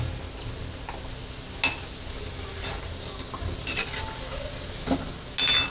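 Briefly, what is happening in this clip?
A kachori deep-frying in refined oil in a steel kadhai, sizzling steadily, while a perforated metal slotted spoon stirs it and clinks sharply against the pan several times.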